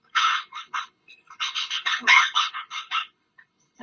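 Pet bird squawking in two runs of harsh, high calls, the second run longer, while its wing is caught.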